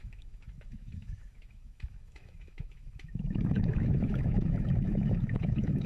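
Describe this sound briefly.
Scuba diver breathing through a regulator underwater.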